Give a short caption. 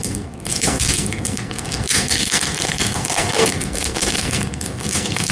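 Thin clear plastic wrapping crinkling in the hands as it is pulled off a phone charger.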